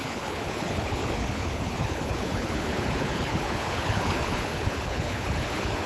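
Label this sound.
ocean waves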